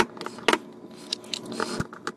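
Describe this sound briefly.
Pliers cracking and snapping pieces off the brittle plastic base of an LED light bulb.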